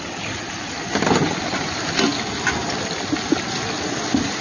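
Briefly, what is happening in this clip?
Sliced onions frying in about half a litre of hot oil in a large aluminium pot, sizzling steadily. A flat spatula scrapes and knocks against the pot as they are stirred.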